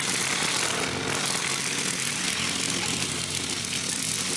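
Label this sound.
lawn mower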